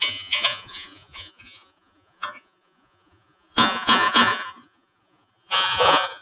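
Kitchenware clinking and clattering against a cooking pot in several short bursts: a run of sharp clinks near the start, a single knock, then two louder clusters of clatter later on.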